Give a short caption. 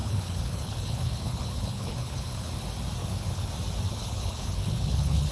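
Outdoor ambience.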